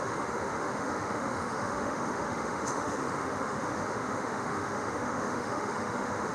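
Steady whooshing background noise with a low hum under it, like a running fan or motor, unchanging throughout, with a couple of faint light clicks.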